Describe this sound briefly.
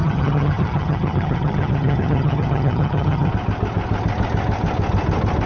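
Motorized bangka's engine running with a steady, even putter that does not change in speed.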